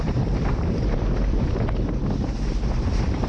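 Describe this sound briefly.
Wind buffeting the microphone over the steady rush and hiss of water under a windsurf board planing at speed (Starboard Isonic 117), with quick irregular slaps of chop against the hull.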